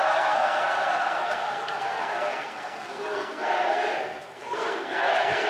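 Large arena crowd of supporters cheering and shouting. The noise is loudest at first, fades over a few seconds, then swells briefly twice more.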